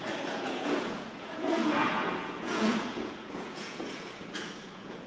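Inline hockey play in front of the goal: sticks and puck clacking and thudding several times over the steady rolling of skate wheels on the rink floor.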